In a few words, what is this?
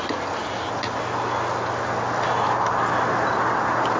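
background noise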